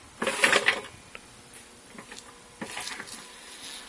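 Power wheelchair base's electric drive motors and gearboxes whirring in short bursts under radio control. The first burst, about half a second in, is the loudest; a weaker one comes near the end.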